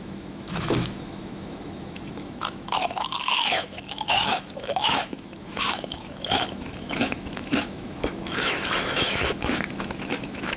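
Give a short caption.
Bites and chewing of crisp deep-fried young hairtail (풀치), crunching in irregular bursts.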